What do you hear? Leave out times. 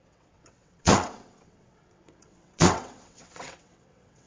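Corded electric staple gun firing staples into wood.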